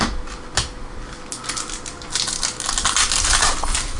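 Plastic wrapper of a pack of baseball cards crinkling and tearing as it is opened, loudest in the second half, after a few short clicks of cards being handled near the start.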